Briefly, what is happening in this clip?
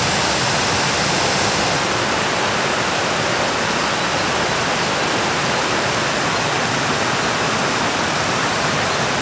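Steady rushing of running water.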